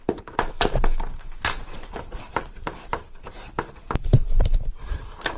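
Screwdriver turning out the screws of a door's window frame: a run of sharp clicks and creaks from the screws and frame. There are heavier low bumps about four seconds in.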